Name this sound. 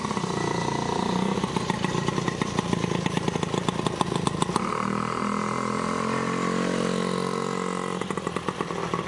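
motorcycle engine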